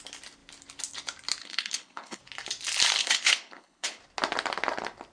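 Plastic crinkling and rustling in irregular bursts as a plastic surprise egg's wrapping seal is peeled off and the egg is pried open, loudest about halfway through. A sharp click comes near the end.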